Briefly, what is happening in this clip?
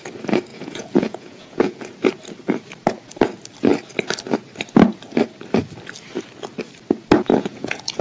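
Close-miked eating sounds: wet lip smacks, sucking and chewing as sticky chocolate spread is licked off the fingers. Many short, irregular smacks and clicks.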